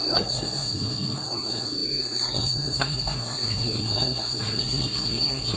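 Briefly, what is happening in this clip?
Insects keep up a steady, high-pitched buzz, with a low rumble underneath and a few faint clicks.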